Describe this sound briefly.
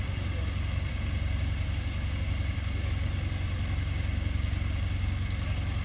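An engine idling steadily: a low, even drone with a faint steady whine above it.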